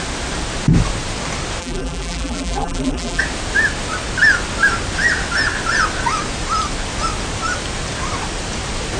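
Three-week-old Pumi puppies whimpering in a string of short, high squeaky cries, mostly in the middle stretch. A single thump comes about a second in.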